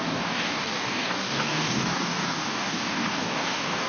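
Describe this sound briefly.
A car driving through flood water on a road.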